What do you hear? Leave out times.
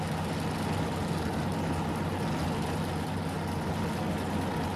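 Drag car's V8 engine idling steadily.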